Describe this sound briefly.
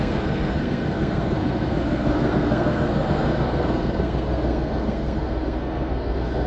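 Class 37 diesel locomotive's English Electric V12 engine working hard under throttle, a steady drone that swells a little.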